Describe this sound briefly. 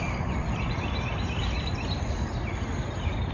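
Outdoor ambience of birds calling now and then over a steady low hum and background noise.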